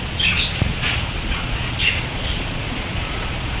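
A few faint, short bird chirps over a low, steady background hum.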